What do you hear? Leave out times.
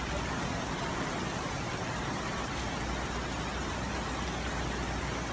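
Steady rushing noise of fast-flowing floodwater and heavy rain, unbroken and even in level.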